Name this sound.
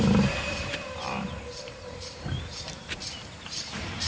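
lion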